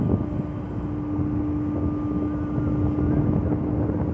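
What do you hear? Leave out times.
Low rumble of a ship's engines, with wind on the microphone.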